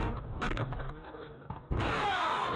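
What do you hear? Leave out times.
A car crash heard from inside the car as it goes off the road and tips onto its side: shouting.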